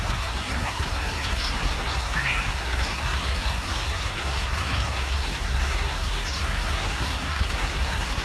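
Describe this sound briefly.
Shallow river water running steadily over stones and gravel, a faint, even rushing.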